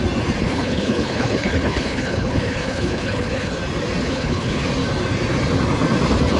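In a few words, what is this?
freight train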